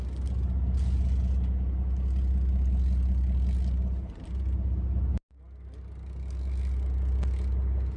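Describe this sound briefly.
Boat engine running steadily with a deep, even hum.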